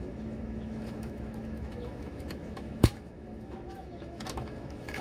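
Plastic clicks and snaps from a ZLT S10G modem's plastic housing being pried apart and its circuit board pulled free. There is one sharp, loud snap about three seconds in, then a quick run of smaller clicks near the end.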